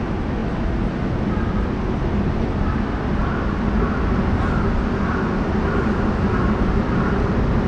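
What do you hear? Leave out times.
Steady city street traffic noise, a low rumble that grows slightly louder.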